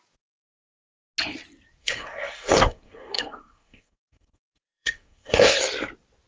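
Close-miked eating sounds: wet chewing and mouth noises of a mouthful of rice and greens eaten by hand, in several short bursts with quiet between.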